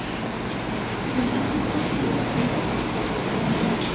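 Steady, noisy din of a live audience, with no words picked out, as laughter carries on.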